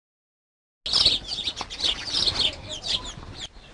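Birds chirping in quick, short, high calls, starting about a second in after silence.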